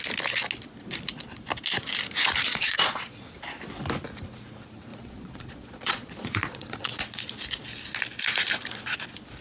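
Paper coin-roll wrapper of half dollars being torn open and crumpled in several bursts, with a few sharp clicks in between.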